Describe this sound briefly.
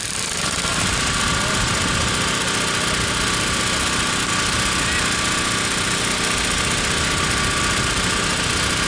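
Steady machine drone.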